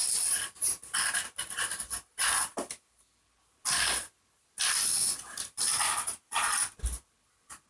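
African grey parrot hissing and huffing in a run of short breathy bursts at an uneven pace, with a brief pause a little past two and a half seconds in, a sign of play or excitement.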